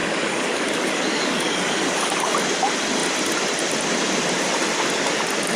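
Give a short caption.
Steady wash of flowing river water.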